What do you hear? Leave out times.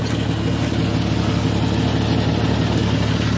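An engine idling steadily at a constant low pitch, with no revving.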